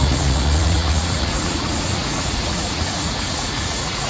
紙寮坑, 桃米里, Taiwan - Next to the river
Cicadas cry, The sound of the river, Traffic Sound
Zoom H2n MS+XY